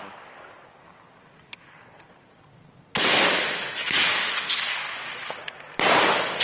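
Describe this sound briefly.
Rifle shots on an open range.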